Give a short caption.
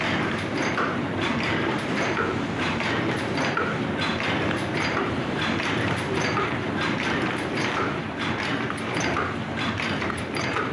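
Automatic paper cup making machine running at speed: a loud, continuous, fast mechanical clatter of many rapid clicks and knocks from its moving linkages and rotating cup-forming turret.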